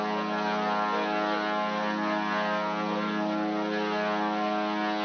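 Cruise ship's horn sounding one long, steady blast at a single low pitch.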